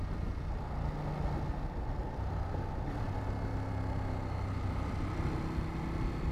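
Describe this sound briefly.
Ducati Monster 821's 821 cc Testastretta L-twin engine running at road speed, recorded on board.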